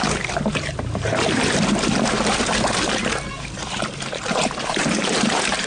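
A hand sloshing and stirring a milky mixture of calcium carbonate and water in a large basin, making irregular splashes and trickles of liquid.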